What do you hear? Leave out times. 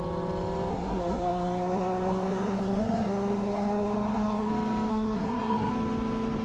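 Motorcycle engine pulling under steady acceleration at road speed.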